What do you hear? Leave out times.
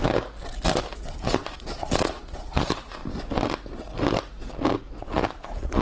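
Close-miked crunchy chewing and biting of crisp food.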